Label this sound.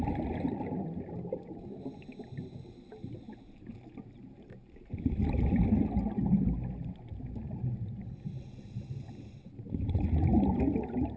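diver bubbles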